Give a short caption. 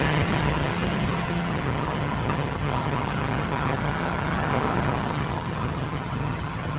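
Steady road traffic at a city junction.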